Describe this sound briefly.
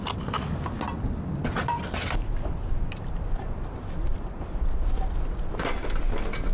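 Camping gear being handled in a storage crate: a plastic fuel bottle and a metal lantern moved about and set down, giving scattered light knocks, clicks and rustles.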